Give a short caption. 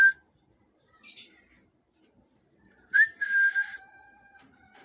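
Cockatiel whistling: two clear whistles, each a quick upward chirp into a held flat note, with short high chirps between them.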